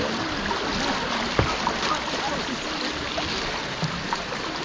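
Moving river water rushing steadily around a whitewater kayak as it is paddled downstream, with two sharp knocks, one just after the start and one about one and a half seconds in.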